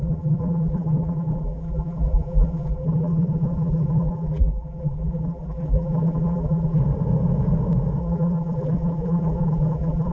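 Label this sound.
wind noise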